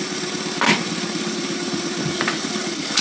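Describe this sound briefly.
A motorized LEGO train runs with a steady hum, its wheels rattling on plastic track.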